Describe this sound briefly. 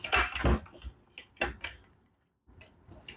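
1971 Moto Guzzi Ambassador gearbox being shifted by hand on the bench.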